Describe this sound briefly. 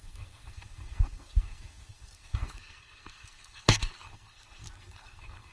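Shallow water sloshing and splashing around a wading angler's legs, with several sharp knocks and bumps against the camera as a fish is brought in by hand.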